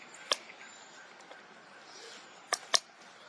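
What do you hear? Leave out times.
Golden tiger crunching on a bone. It gives a handful of sharp cracks at irregular intervals.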